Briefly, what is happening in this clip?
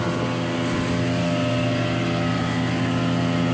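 Small fishing boat's engine running steadily while under way, with water rushing along the hull.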